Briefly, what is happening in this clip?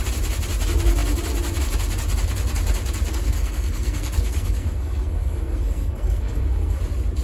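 A hairdresser's fingers vigorously scrubbing a heavily lathered scalp and hair: a continuous wet rubbing of shampoo foam over a steady low rumble.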